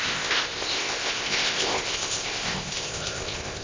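Water spraying from a garden hose's spray wand onto plants and soil: a steady hiss.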